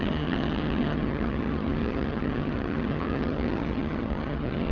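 Steady rolling noise of a mountain bike being ridden, heard from a camera carried on the bike: a rush of wind and tyre noise with a faint steady hum under it.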